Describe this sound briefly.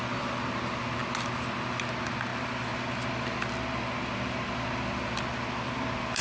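Small plastic toy parts being handled and pressed together: a few faint clicks and taps over a steady low background hum.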